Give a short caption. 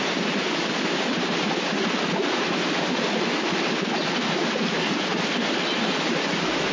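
Water of a river flowing steadily: an even rushing with small irregular splashes.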